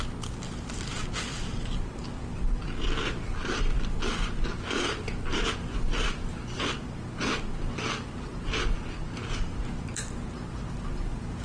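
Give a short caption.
A woman biting into and chewing a Pillsbury Cinnamon Toast Crunch cookie.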